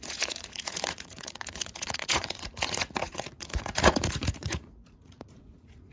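The wrapper of a 2021-22 O-Pee-Chee hockey card pack being torn open and crinkled by hand: a dense crackling rustle lasting about five seconds, then stopping.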